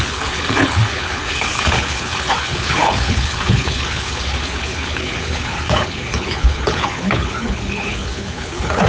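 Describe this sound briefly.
Corn and sausage frying in a skillet, a steady sizzle, with scattered clinks and scrapes of tongs and a fork against the pan.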